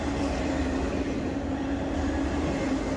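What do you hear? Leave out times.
A long freight train of autorack cars rolling steadily past at close range: a loud, unbroken rumble of wheels on rail, with a steady hum underneath and an occasional clatter from the cars.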